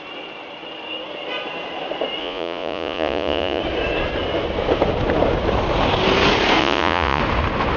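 Boosted Board electric skateboard accelerating through city traffic: a high wavering motor whine over road and wind noise that builds, loudest about six to seven seconds in.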